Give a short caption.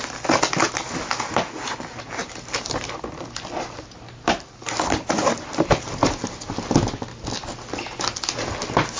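Long cardboard shipping box for a skateboard deck being handled and opened: irregular crinkling, tearing and rustling, with scattered sharp cracks.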